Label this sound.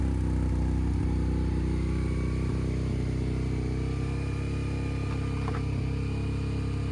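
motorcycle engine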